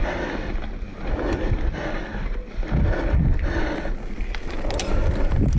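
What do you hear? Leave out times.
Mountain bike climbing a steep dirt trail: knobby tyres rolling over dirt, roots and rocks, with knocks and rattles from the bike and its drivetrain.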